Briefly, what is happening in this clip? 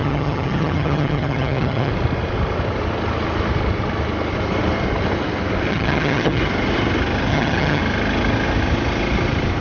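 Hero XPulse 200 4V's single-cylinder engine running steadily while the motorcycle cruises, mixed with wind rushing over the microphone.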